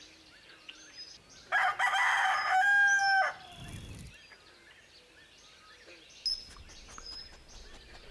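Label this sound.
rooster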